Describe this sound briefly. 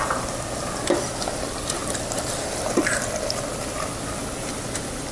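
Wooden spoon stirring split moong dal into frying tomatoes and onion in a stainless steel Instant Pot insert, with a few knocks and scrapes against the pot.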